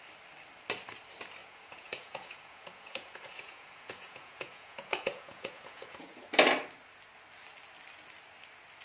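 A metal spoon clicking and scraping against a bowl and a flat griddle in irregular light taps while egg batter is poured out and spread over a paratha, with one louder short clatter about two-thirds of the way in.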